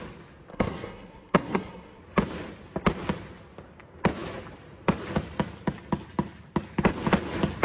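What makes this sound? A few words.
fireworks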